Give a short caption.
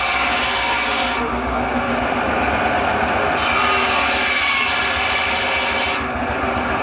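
Belt-driven circular saw bench, powered by a stationary steam engine, cross-cutting a log into firewood lengths.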